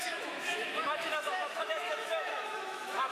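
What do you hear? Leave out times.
Several people shouting and calling out at once, their voices overlapping and echoing in a large sports hall: coaches and spectators urging on wrestlers.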